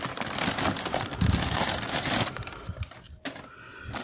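Crumpled newspaper packing paper crinkling and rustling as it is gripped and pulled out of a cardboard box, with a rapid run of crackles that dies down about three seconds in.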